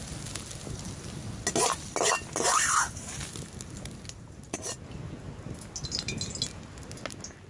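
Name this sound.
frying pan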